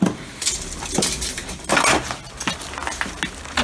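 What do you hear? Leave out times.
Gloved hand flipping through old hanging file folders in a metal filing-cabinet drawer: dry paper rustling, with the folders knocking and clicking as they are pushed over, in an irregular run of strokes.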